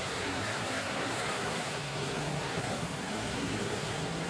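A field of dirt-track semi late model race cars running at speed, several engines sounding at once in a loud, steady blend.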